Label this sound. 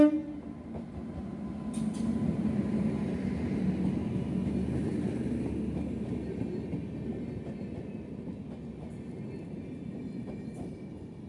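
passing train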